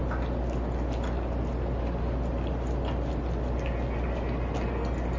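Border collie eating from a bowl: her chewing makes irregular sharp clicks, a few a second.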